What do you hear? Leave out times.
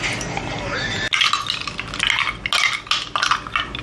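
Metal spoon clinking against a drinking glass as milky fruit ice is spooned into it.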